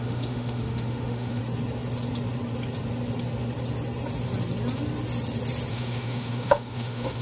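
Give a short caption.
Minced garlic sizzling in olive oil in a metal pot, over a steady low hum.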